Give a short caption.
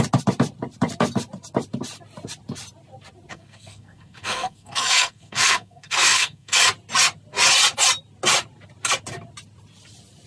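Painting tools scraping and rubbing across a stretched canvas.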